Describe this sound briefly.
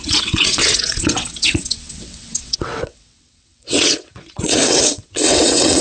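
Close-miked eating sounds: wet slurping and chewing of spicy instant black bean noodles, with crunchy bites.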